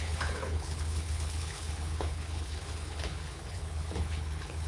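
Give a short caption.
Pork-loin-wrapped eggplant rolls sizzling as they fry in a frying pan, with a few light clicks over a steady low hum.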